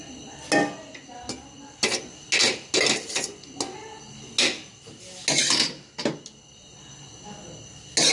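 A metal spoon clinking and scraping against a steel cooking pot in a series of sharp, irregular strokes while rice is spread in layers. A faint steady high tone runs underneath.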